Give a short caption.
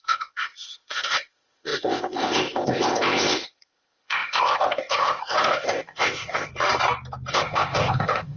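Handling noise of a pressed-steel Nylint Ford Bronco toy body and a steel rivet tool: irregular scraping, rubbing and light metal clinks and knocks as the tool is fitted against the body.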